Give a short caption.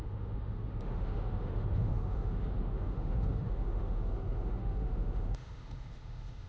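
Road and engine noise inside a Vauxhall car's cabin at motorway speed.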